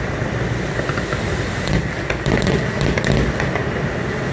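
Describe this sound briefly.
Irregular sharp cracks and bangs, sometimes several in quick succession, over a steady background noise.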